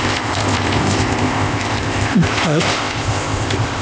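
Calm shallow seawater washing steadily, with a few faint clicks.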